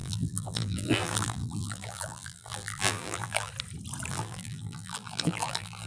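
Wet fishing net being hauled hand over hand out of the water, water trickling and splashing off the mesh with many small drips and sloshes.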